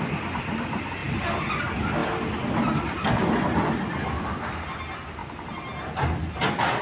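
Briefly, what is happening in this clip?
Loaded cargo truck's diesel engine running as the truck rolls slowly up a ferry's steel-grated loading ramp. The ramp plates clank and rattle under its wheels again and again.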